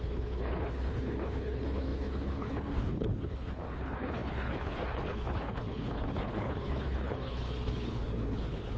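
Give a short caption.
BMW R 1250 GS Adventure's boxer-twin engine running steadily at low road speed, its pitch rising and falling a few times with the throttle, with wind on the microphone.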